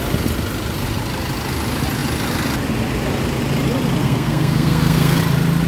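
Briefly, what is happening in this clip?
Busy road traffic.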